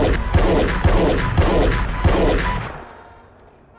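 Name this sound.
gunshot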